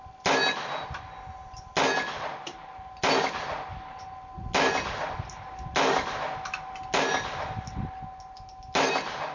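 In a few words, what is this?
pistol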